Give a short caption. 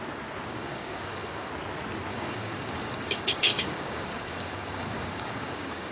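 Steady rush of flowing river water, with scattered sharp clicks and knocks over it.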